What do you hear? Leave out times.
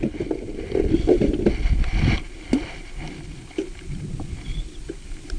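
Low rumbling noise of wind and water around a small wooden boat at sea, with scattered knocks from handling fishing gear.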